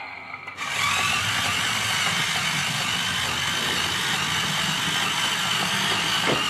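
Toy RC Polaris RZR 1000 buggy's electric drive motor and gears whining steadily as it drives across a hardwood floor, starting suddenly about half a second in.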